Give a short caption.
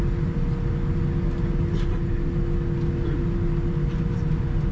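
Steady cabin noise inside a Boeing 787-9 airliner: a constant rumble from the jet engines and airflow, with two steady low hums over it.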